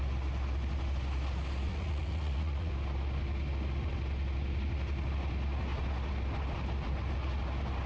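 Hino 500 truck's diesel engine running with a steady, loud low drone, heard inside the cab while driving. A steady hiss of heavy rain and wet road runs underneath.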